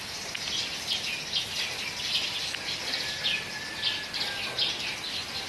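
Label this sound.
bird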